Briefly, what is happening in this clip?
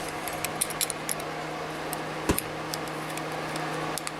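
Light metallic clicks and clinks of a belt buckle's metal hardware being handled and fitted, with two sharper knocks, over a steady background hum.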